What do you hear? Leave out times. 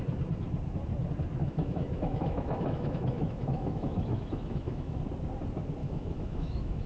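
LMS Black Five 4-6-0 steam locomotive running light engine, heard at a distance as a steady rumble of exhaust and wheels on the rails.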